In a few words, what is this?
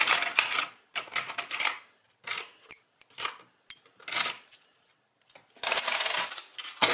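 bolts and washers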